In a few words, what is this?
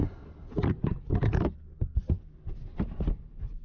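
hand tools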